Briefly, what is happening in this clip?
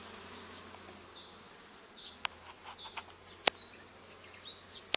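Honeybees buzzing around an open hive.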